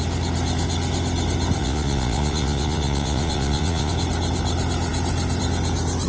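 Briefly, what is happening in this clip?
Light two-blade helicopter running close by, its engine and main rotor making a loud, steady low hum with a rapid, even beat.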